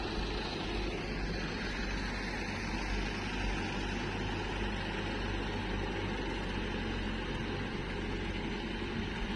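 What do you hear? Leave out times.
Diesel tractor engine running steadily while it pulls a trolley loaded with earth.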